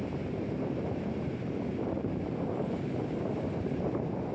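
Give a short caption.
Wind buffeting the microphone, a loud steady rumble, over ocean surf breaking on the beach.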